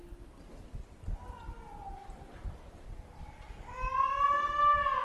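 High-pitched wailing cries: a short one falling in pitch about one and a half seconds in, then a longer, louder one about three and a half seconds in that rises slightly and then falls.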